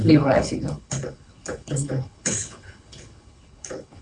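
A voice speaking for about a second, then quiet table sounds: a few faint short clicks and brief vocal noises.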